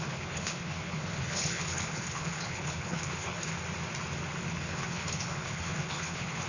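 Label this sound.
frying oil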